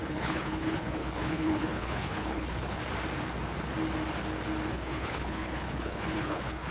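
Wake of a World War II aircraft carrier heard from the quarter-deck: a steady rush of churning water over a low rumble, with a hum that fades in and out and a few brief swells of wash. It is an old recording from a 78 rpm disc, with its treble cut off.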